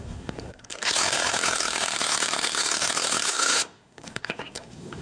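Cordless impact wrench with an 18 mm deep socket on an extension running on a bumper nut, starting about half a second in, hammering steadily for nearly three seconds and stopping abruptly, followed by a couple of light metallic clicks.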